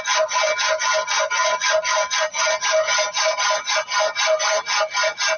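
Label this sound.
hand saw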